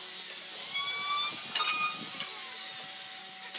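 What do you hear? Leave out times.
Handheld electric trim router running at high speed on plywood: a shrill whine whose pitch dips sharply and recovers as the bit bites into the edge.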